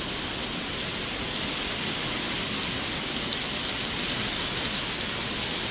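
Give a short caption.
Heavy thunderstorm downpour: dense rain pouring down in a steady, even hiss.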